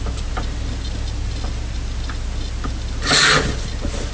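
Paper being cut down to size: one short scraping swish about three seconds in, with a few faint small clicks over a low steady hum.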